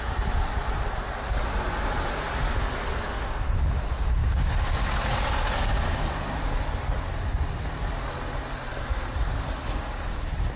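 A car drives past close by on a narrow street, its engine and tyre noise swelling to a peak about five and a half seconds in and then fading away, over a steady low rumble.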